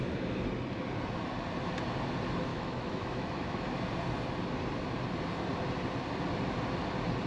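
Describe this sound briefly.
Steady low road and engine noise of a car driving, heard from inside the cabin.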